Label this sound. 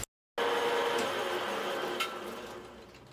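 lathe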